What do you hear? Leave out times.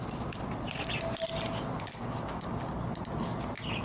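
Scattered sharp metal clicks and ticks of a thread tap being turned by hand with locking pliers, cutting and chasing threads in an air injection port of a Toyota 2ZZ-GE aluminium cylinder head.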